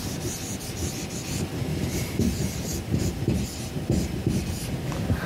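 Felt-tip marker writing on a whiteboard: faint rubbing strokes and short taps of the tip, more of them in the second half.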